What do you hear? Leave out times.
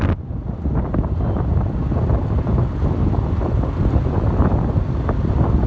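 Wind buffeting the microphone of a passenger riding on a moving motor scooter, with the scooter's engine and road noise underneath.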